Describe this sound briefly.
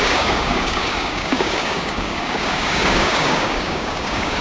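Sea waves washing onto a sandy beach.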